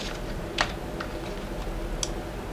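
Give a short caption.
Computer keyboard keys and mouse buttons clicking irregularly, about fifteen separate presses, over a steady low hum.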